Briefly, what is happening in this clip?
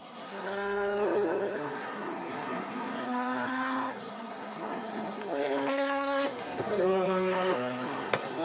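Judd GV10 3.5-litre naturally aspirated V10 of a Lola T92/10 Group C car accelerating hard through the gears: its pitch climbs in long pulls and drops sharply at each upshift. After a brief lull it revs up and down again with quick throttle changes.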